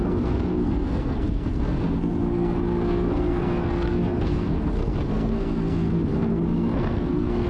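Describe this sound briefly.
Yamaha EX Sport WaveRunner's 1049 cc three-cylinder four-stroke TR-1 engine running under way.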